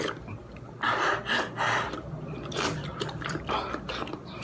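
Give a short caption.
People lapping water from bowls with their tongues, an irregular run of short wet licking and slurping noises.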